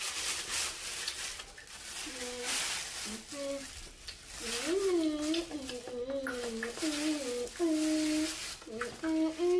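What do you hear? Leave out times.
A child humming a wandering tune in long held notes.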